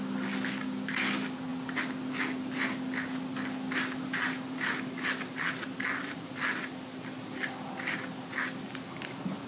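Metal palette knife scraping and spreading oil paint on a paper sheet in short, faint strokes, about two a second, over a steady low hum.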